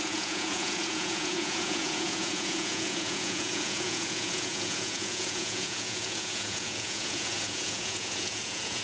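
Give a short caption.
Flood coolant pouring from three quarter-inch 90° nozzles into a plastic bucket.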